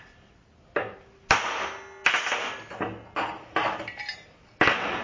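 Hammer striking a transfer punch on a steel channel to mark a hole: about seven sharp metal-on-metal strikes at uneven spacing, each ringing briefly.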